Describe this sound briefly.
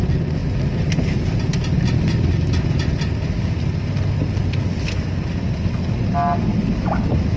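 Road traffic heard from inside a car in rain-slowed traffic.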